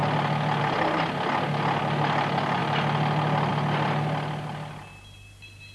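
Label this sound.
truck engine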